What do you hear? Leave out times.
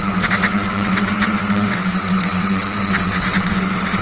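SK450 quadcopter's four brushless motors and propellers whirring steadily in flight, heard through the camera mounted on the quad, with a constant high whine and frequent crackling over the hum.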